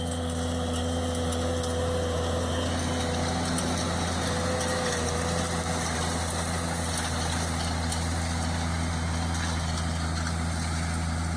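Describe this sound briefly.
Lamborghini R7.210 tractor's diesel engine running steadily under load while pulling a rotary hay rake.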